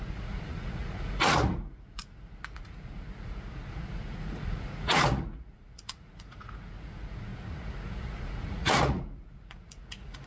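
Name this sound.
pistol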